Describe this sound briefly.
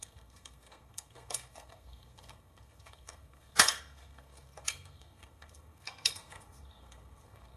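Scattered clicks and knocks of plastic housing parts and wiring of a Panasonic PT-AE700E projector being handled and fitted during reassembly.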